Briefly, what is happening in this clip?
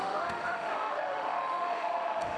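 Live basketball game sound in a gym hall: a ball bouncing on the hardwood and short, high sneaker squeaks over the steady, echoing chatter and shouts of players and spectators.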